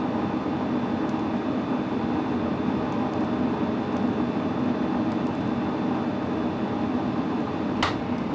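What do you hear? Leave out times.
Metal lathe running steadily while screw-cutting a 6 mm thread on a stud with a threading insert: an even machine hum with a few steady tones.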